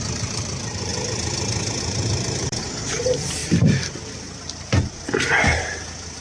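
Footsteps and handling knocks as someone moves about inside a van: a sharp thump about halfway through and two more knocks after it, with some rustling, over a steady low rumble.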